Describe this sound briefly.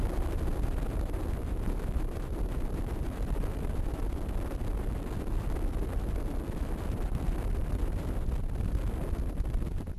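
Jetboat under way at speed: a loud, steady rush of wind buffeting the microphone over the boat's engine.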